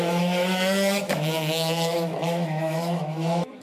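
Peugeot 106 rally car's engine held at high revs as it drifts through a hairpin, with a brief break in the note about a second in. The engine sound cuts off suddenly near the end.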